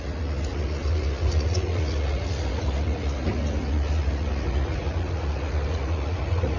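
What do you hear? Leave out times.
A steady low mechanical rumble.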